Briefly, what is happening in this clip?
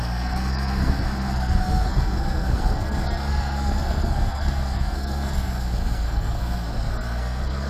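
Kubota farm tractor's diesel engine running.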